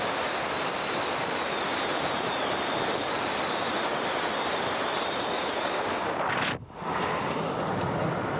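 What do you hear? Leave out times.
Steady rushing wind and road noise of a car driving at speed, heard from inside the car.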